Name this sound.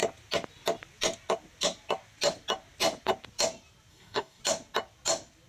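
hammer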